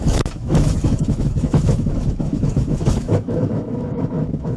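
Police squad car crashing, heard from inside the cabin: a loud rumble with repeated knocks and bangs as the car jolts.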